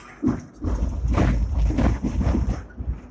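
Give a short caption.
Hong Kong double-decker tram running on street track, heard from the driver's cab: wheels knocking over the rails a few times.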